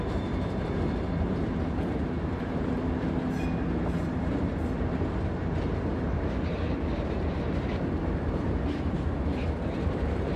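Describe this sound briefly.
A string of diesel freight locomotives rolling slowly past, their engines running with a steady low drone and their wheels clicking over the rail joints.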